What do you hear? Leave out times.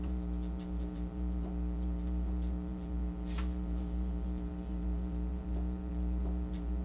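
Steady electrical mains hum with a stack of buzzing overtones.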